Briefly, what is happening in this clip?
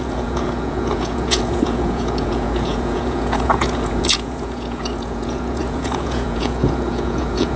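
A person chewing a mouthful of food close to the microphone: wet mouth and chewing sounds with many scattered short, sharp clicks.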